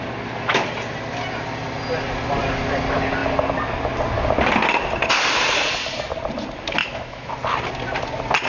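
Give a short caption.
Fire engine running close by, with a short hiss of its air brakes late on. Voices sound in the background.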